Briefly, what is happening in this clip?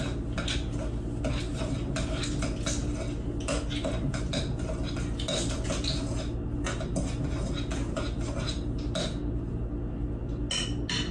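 A metal spoon scraping and clinking against a glass mixing bowl as stiff cookie dough is mashed and stirred by hand, creaming the butter without a mixer. The clinks come at irregular moments.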